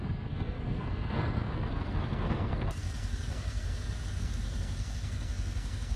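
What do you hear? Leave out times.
Trail motorcycle being ridden, heard from a helmet camera: the engine runs under loud wind rush on the microphone.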